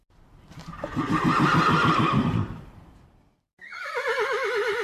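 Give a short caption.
Mustang horses neighing: a high, quavering whinny, a lower and longer neigh, another quavering whinny that falls in pitch.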